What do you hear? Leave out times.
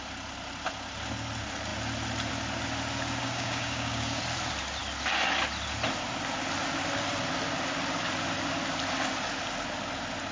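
Toyota Land Cruiser engine running under load in low gear as the vehicle struggles through a muddy stream crossing, its steady note stepping up and down in pitch several times.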